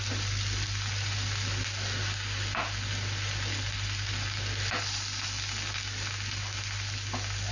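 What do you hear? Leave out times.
Diced zucchini frying in a nonstick pan with a steady sizzle, stirred with a spatula that gives a few sharp knocks against the pan.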